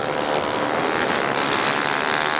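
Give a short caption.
Several 250 cc racing kart engines running hard, a high buzzing whose pitch rises and falls as the karts accelerate and brake through the corners.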